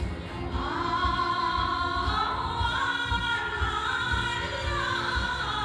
A dance before a traditional tribal wedding, Paiwan people, Many people participate in dancing